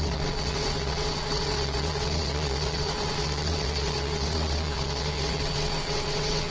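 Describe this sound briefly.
Align T-Rex 550 electric RC helicopter in flight, heard from a camera mounted on its own airframe. Its motor and rotor give a steady high whine over a low drone that swells and dips.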